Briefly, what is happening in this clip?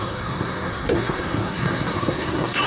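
Vegetable broth simmering in the bottom pot of a couscoussier, a steady low bubbling.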